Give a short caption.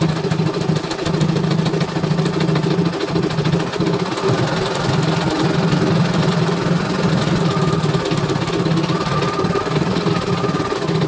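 CNY E900 computerized embroidery machine stitching out a design.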